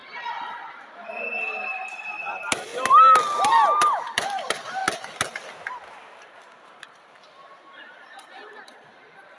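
A quick run of about eight sharp slaps over two and a half seconds, with a loud, high shout among them, from a taekwondo exchange; voices from the hall around it.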